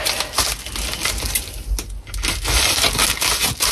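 Plastic packaging crinkling and crackling as it is handled, with a run of sharper crackles near the end.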